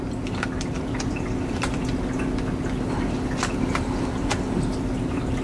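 Sharp plastic clicks and taps, about half a dozen spread out, as the HTC Raider smartphone's back cover is snapped back on and the phone is handled, over a steady low hum.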